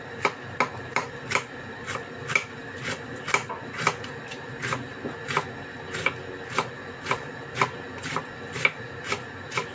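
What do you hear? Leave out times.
Kitchen knife shredding cabbage on a cutting board.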